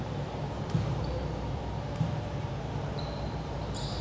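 A basketball bounced a few times on a hardwood court by a player at the free-throw line before the shot, faint knocks about a second apart over the steady hum of a large gym.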